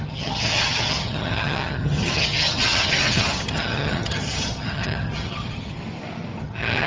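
A person sniffing hard through the nose again and again, drawing in air through a cloth held over the face: inhaling a drug. There are about five long, hissing sniffs, with a soft thump about two seconds in.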